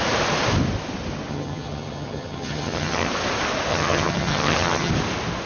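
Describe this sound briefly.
Small waves breaking and washing up a sandy shore, with wind buffeting the microphone in gusts.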